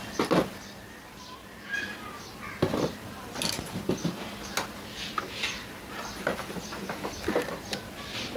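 Handling clicks and knocks of a plastic fibre splice tray and its case while optical fibre is laid into it, scattered and irregular, with one sharp knock about half a second in.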